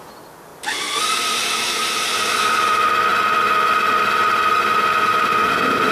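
Kenwood Chef A701 stand mixer's motor switched on about a second in, spinning up and running at full speed with a steady whine, getting louder a couple of seconds later.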